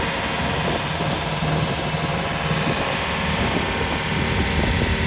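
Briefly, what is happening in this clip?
A small boat's engine running steadily under way, with the wash of water against the hull.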